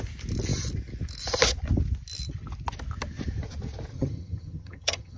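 Handling noises around a landing net holding a freshly caught bass on a boat deck: irregular clicks, scrapes and rustles, with a low rumble underneath.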